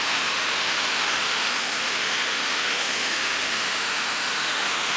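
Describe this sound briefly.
Pressure washer water jet blasting paver bricks and concrete.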